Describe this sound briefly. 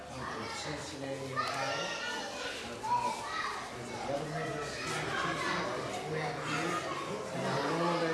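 Many children's voices chattering and calling out together, mixed with adults talking.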